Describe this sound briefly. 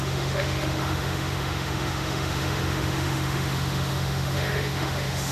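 Diesel semi-truck engine idling, a steady low drone.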